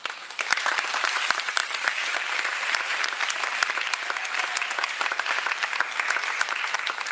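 Audience applauding: a dense patter of many hands clapping that starts suddenly and swells within the first second, then holds steady.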